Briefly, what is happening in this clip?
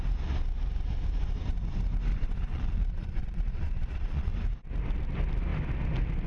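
Car driving at road speed, heard from inside the cabin: a steady low rumble of road and engine noise.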